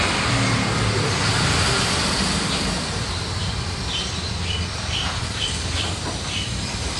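Road traffic passing, a steady engine and tyre noise, with a bird chirping several times in quick succession midway.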